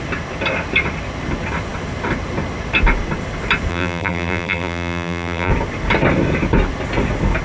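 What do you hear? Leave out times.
Underwater, a Dungeness crab's legs and claws click and tap irregularly on a wire crab trap as it moves about inside, heard through a GoPro housing fixed to the trap.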